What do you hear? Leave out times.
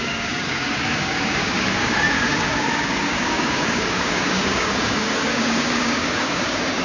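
A rubber-tyred Montreal Metro Azur (MPM-10) train pulling out of the station.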